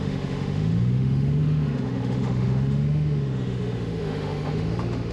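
Engine of a 4WD off-road buggy running under load, its pitch rising and falling as the throttle is worked: it picks up about half a second in, drops back, climbs again midway and eases off near the end.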